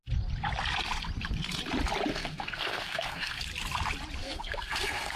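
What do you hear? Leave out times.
A hooked fish thrashing and splashing at the water's surface as it is drawn to a landing net, with irregular splashes and sloshing throughout.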